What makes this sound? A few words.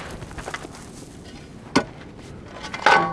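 gunshot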